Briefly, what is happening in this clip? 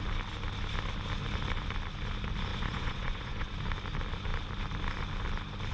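Motorcycle engine running at cruising speed, heard from the bike being ridden, under heavy wind rush on the onboard camera's microphone.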